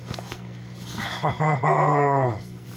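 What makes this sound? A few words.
bubble wrap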